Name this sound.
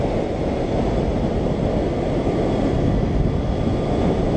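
motorcycle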